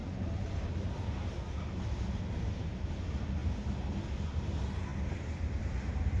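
Freight train's covered hopper cars rolling past, a steady low rumble of steel wheels on the rails.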